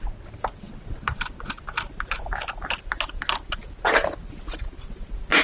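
Soft, scattered clicks and taps of oak boards being handled and fitted together on a plywood bench top, with one sharp, louder knock about two-thirds of the way through.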